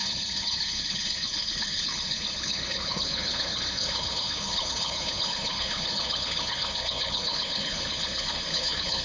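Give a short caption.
Volvo Penta 125A four-cylinder marine engine running steadily, heard up close over its belts and pulleys.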